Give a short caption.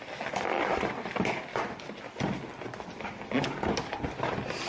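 Electric dual-nozzle balloon pump running as it inflates two balloons.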